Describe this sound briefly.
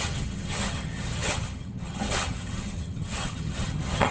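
Clatter and clinks of small hard, partly metal objects being handled. There are several separate knocks.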